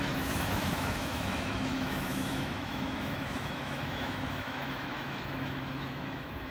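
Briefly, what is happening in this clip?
Norfolk Southern intermodal freight train running away into the distance, its rail and wheel noise fading steadily.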